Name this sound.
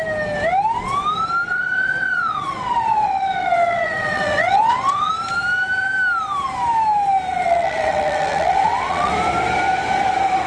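police siren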